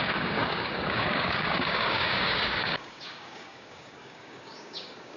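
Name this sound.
leaf litter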